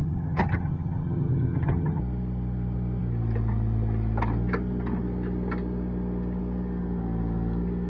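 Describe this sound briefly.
Excavator engine running steadily under load, its pitch dipping slightly now and then as the hydraulics work the bucket. A few sharp knocks and clatters as the bucket digs into the pit.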